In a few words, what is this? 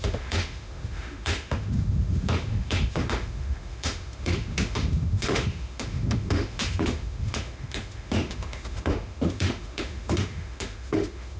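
football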